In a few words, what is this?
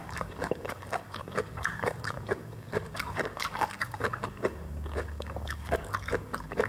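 chewing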